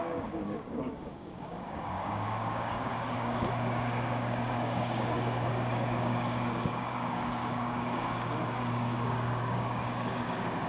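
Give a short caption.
Electric rack railcar of the Drachenfelsbahn, a metre-gauge Riggenbach cog railway, climbing toward the station with a steady motor hum.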